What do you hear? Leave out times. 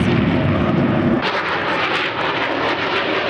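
Grumman F-14 Tomcat's twin jet engines in a loud, continuous roar as it flies a display pass.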